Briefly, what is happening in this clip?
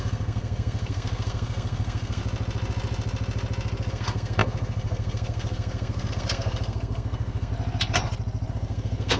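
Kawasaki Prairie 300 ATV's single-cylinder four-stroke engine idling steadily. Now and then there are sharp metallic clicks and knocks from the plow's frame and mount being handled.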